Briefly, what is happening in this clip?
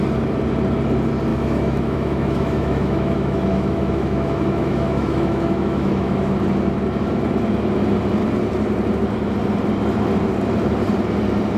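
The Cummins ISC inline-six diesel engine and Allison B400R automatic transmission of a New Flyer D40LF transit bus, heard from inside the cabin while the bus drives along. The engine runs steadily.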